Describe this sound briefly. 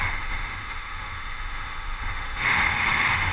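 Steady rushing of wind and road noise from riding a road bicycle at speed in a group, with wind buffeting the microphone.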